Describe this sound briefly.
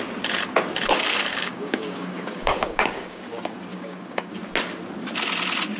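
Baseballs smacking into leather gloves during a game of catch among several players: irregular sharp pops.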